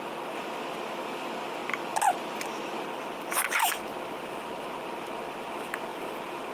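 A few short plastic clicks from a cuticle oil pen being handled and opened, two about two seconds in and two more about three and a half seconds in, over faint steady hiss.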